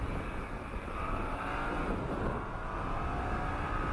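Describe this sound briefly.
Yamaha MT-07's 689 cc parallel-twin engine running under way, its revs climbing and dropping several times as the rider opens and closes the throttle, over a steady low rumble.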